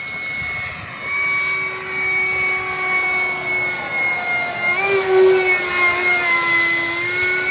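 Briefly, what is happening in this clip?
Radio-controlled Eurofighter model jet flying overhead: a steady high engine whine over a lower hum.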